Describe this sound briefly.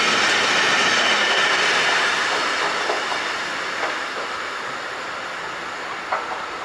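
Container freight train of flat wagons rolling past close by, a loud steady noise of wheels running on the rails.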